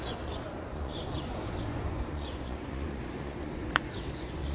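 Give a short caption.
Small birds chirping in short, repeated high calls over a steady low outdoor rumble.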